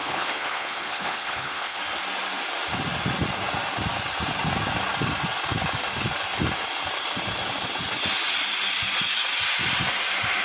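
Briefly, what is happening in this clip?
CNC cutting torch piercing through thick steel plate: a loud steady hiss of the cutting jet.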